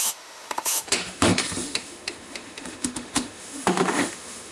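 Cordless drill driver spinning briefly in short bursts to back out the screws of a drill's plastic rear motor cover, followed by scattered clicks and plastic knocks as the cover is lifted off and set down.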